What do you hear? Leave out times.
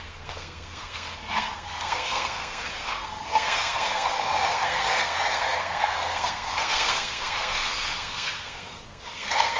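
Long-handled float scraping across a freshly poured, wet concrete floor as it is smoothed.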